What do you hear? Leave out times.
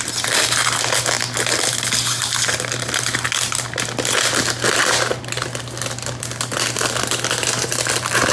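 Foil-lined wrapper of a 2021 Bowman Baseball jumbo hobby pack being torn open and crinkled by hand.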